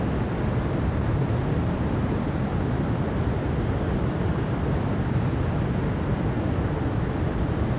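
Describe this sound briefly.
Steady rush of a forest stream flowing over rocks and a small cascade.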